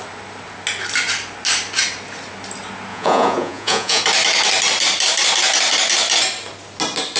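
Wire whisk beating crêpe batter in a bowl, rapid clicking strokes against the bowl's sides, with a short pause near the end. A few light clinks come first, then a single sharp knock a little over two and a half seconds in as the bottle of spirits is set down on the counter.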